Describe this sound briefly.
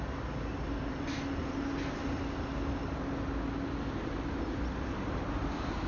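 City street traffic: a steady rumble of passing cars and a city bus engine humming.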